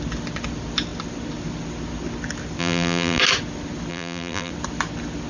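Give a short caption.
Scattered small plastic clicks and taps from handling a tripod's Bluetooth remote shutter while opening it to put the battery in.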